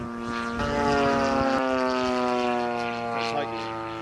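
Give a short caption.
DLE 30cc single-cylinder two-stroke petrol engine of a radio-controlled Fw 190A model in flight, running with its propeller.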